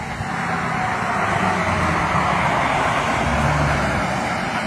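A truck towing an empty flatbed trailer passes on the road, its tyre and engine noise building to a peak. A civil-defence siren's steady tone fades out in the first second.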